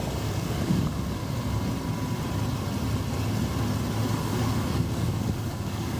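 A 2001 Dodge Ram 1500's 3.9-litre V6 idling steadily and quietly with the hood open, a low even hum.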